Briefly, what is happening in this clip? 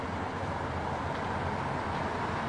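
City street traffic noise, a steady wash of vehicles on the road.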